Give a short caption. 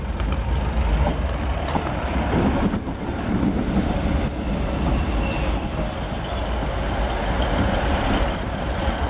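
Class 156 Super Sprinter diesel multiple unit running past at low speed: its underfloor diesel engines run steadily under the rumble of wheels on the rails. Thin high-pitched squeals come and go a few times.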